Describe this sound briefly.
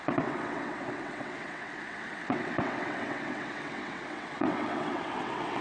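Aerial fireworks shells bursting.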